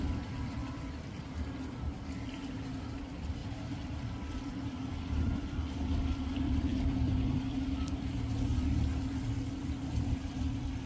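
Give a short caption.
An engine running steadily close by: a low rumble with a constant hum over it, the level rising and falling a little.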